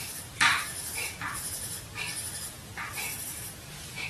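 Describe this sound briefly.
Pencil tip scratching short, quick strokes on crayon-coated paper.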